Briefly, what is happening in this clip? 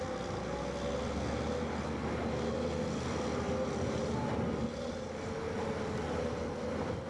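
Heavy diesel plant working: an excavator and an articulated dump truck running, a continuous engine drone whose pitch shifts as they work and move.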